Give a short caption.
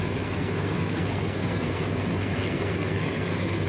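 Steady low hum with an even rushing noise over it: the background drone of a kitchen with gas burners lit.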